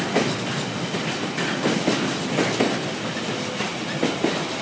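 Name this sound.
freight train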